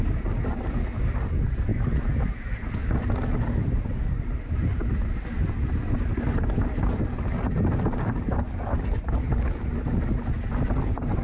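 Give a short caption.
Mountain bike descending a dirt forest trail: wind buffeting the microphone over the rumble of knobby tyres on the ground, with frequent small clicks and knocks from the bike jolting over roots and rocks.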